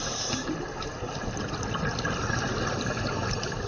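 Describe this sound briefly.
Scuba regulator breathing heard underwater.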